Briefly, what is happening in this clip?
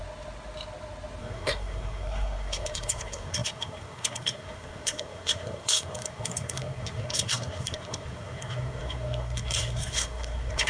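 Scattered light clicks and taps from a smartphone's display assembly and plastic housing being handled and set down on a rubber work mat.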